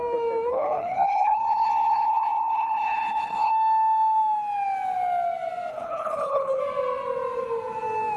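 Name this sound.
siren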